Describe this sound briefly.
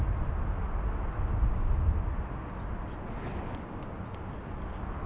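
A PSE Evo NXT 33 compound bow drawn, held and shot.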